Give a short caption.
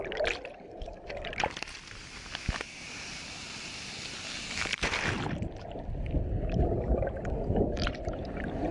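Waterfall and pool water heard alternately underwater and above the surface: muffled gurgling and sloshing while submerged, switching several times to the steady hiss of falling water.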